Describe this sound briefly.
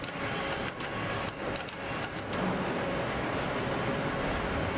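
Knitting-mill machinery running.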